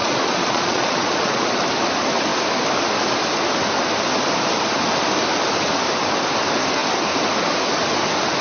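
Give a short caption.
Mountain stream rushing over rocks and small cascades, a steady dense roar of water.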